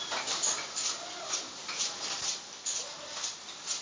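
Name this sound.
capping machine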